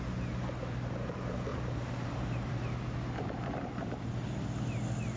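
Steady road traffic noise, cars driving through an intersection, with wind rumbling on the microphone. Faint short high chirps come through now and then.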